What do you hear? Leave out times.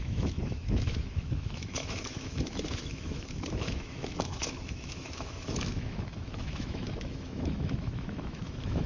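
Mountain bike descending a dirt trail at speed: wind buffeting the action camera's microphone, tyres running over dirt, and the bike rattling with frequent short knocks over bumps.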